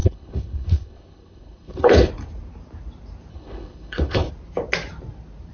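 Domestic cat playing with a small ball on a wooden floor: a scatter of short scuffs and thuds from its paws and body, the loudest about one and a half seconds in.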